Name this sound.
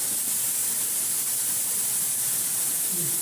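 hiss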